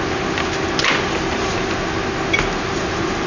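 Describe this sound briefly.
Steady hum of a fan-type room machine, with a few light clicks as gloved hands handle a brittle hot-glue-and-glass snowflake on the table.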